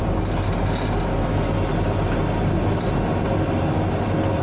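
Oxyhydrogen welding torch flame hissing steadily while it heats a copper joint. Brief high, metallic crackles come about half a second to a second in and again about three seconds in.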